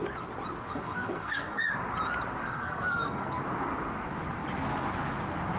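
Nearly four-week-old puppies whimpering in short, high, squeaky cries that bunch together and are loudest about one and a half seconds in.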